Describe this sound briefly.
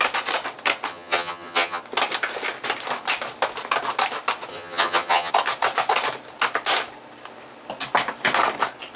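Scissors cutting open a hard clear plastic blister pack.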